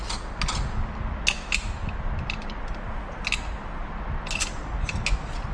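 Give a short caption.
Irregular sharp metallic clicks and scrapes as a snap ring is worked out of its groove inside a 62TE transmission case by hand, over a steady low rumble.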